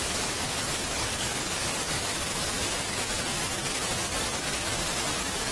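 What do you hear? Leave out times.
Loud, steady white-noise hiss, even and unchanging, brightest in the high range.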